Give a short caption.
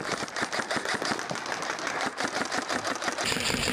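Airsoft electric rifles firing on full auto, a fast even rattle of rapid shots.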